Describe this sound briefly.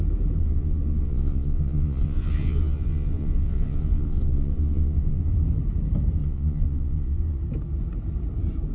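Steady low rumble of engine and road noise from a vehicle being driven along a road, heard from on board. A few short hissing swells rise over it.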